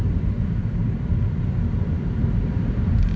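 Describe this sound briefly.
Steady low rumble of engine and tyre road noise inside the cabin of a moving car.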